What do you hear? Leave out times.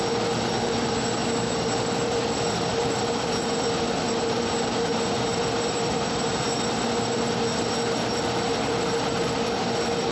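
EMU500 electric multiple unit pulling out of the station, heard from on board: a steady running rumble with a constant hum.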